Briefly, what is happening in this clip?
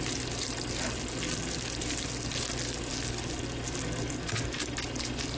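Metal fork stirring cooked ramen noodles in a bowl: soft, wet squishing with faint scrapes.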